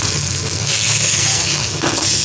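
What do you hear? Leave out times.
Potato and poha cutlets sizzling on a hot nonstick pan with no oil, their moisture hissing steadily against the pan.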